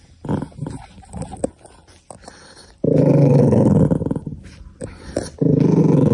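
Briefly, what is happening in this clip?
Cream poodle growling to guard something from a person's hand.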